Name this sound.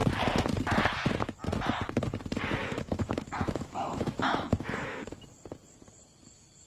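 hoofbeats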